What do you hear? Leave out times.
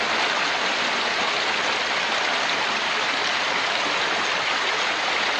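Small forest stream splashing down over mossy rocks in a little cascade, a steady, even rush of water.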